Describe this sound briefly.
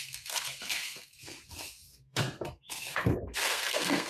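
Plastic wrapping film crinkling and rustling as it is handled, in irregular bursts with a few short gaps.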